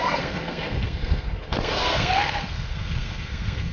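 Wind buffeting the microphone of a GoPro action camera carried by a moving skier, a steady low rumble, with one sharp click or knock a little under two seconds in.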